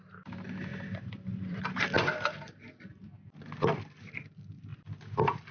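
Plastic valve cover of a BMW N55 engine being pried and pulled loose from the cylinder head: scraping and creaking with three sharp cracks, about two, four and five and a half seconds in, the first the loudest.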